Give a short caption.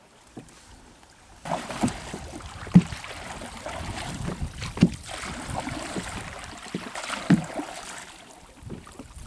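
Water sloshing and splashing against a small wooden boat, with several sharp knocks on the wood.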